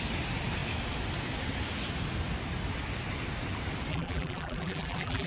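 Steady hiss with a low rumble: outdoor street noise on wet pavement, with no distinct events.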